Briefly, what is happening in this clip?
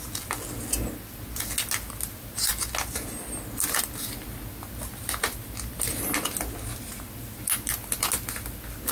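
Origami paper being folded and creased by hand: quiet, irregular crinkles and sharp ticks of the paper, scattered throughout with short pauses.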